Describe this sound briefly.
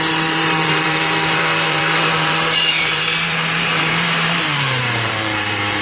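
Petrol two-stroke chainsaw cutting into a wooden barrel.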